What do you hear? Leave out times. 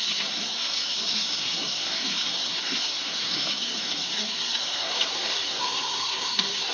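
Kitchen faucet running in a steady stream into a stainless steel sink, splashing over hands rinsing and peeling the skin off a roasted green chile.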